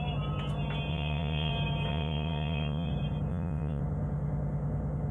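A boat engine running steadily, a constant low drone with an even fast pulse.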